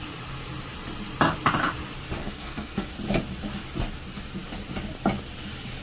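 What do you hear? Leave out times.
Wooden spatula stirring and scraping a shredded-cabbage and chicken momo filling in a nonstick wok, with scattered knocks against the pan.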